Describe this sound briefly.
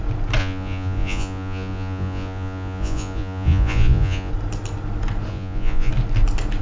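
Scattered, irregular clicks of a computer mouse and keyboard over a faint steady electrical hum.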